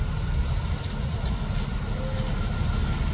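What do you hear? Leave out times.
Heavy diesel equipment engines running steadily.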